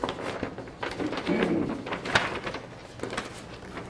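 Small clicks, knocks and rustles of papers and furniture at a meeting-room dais, with a brief low murmured voice about a second in.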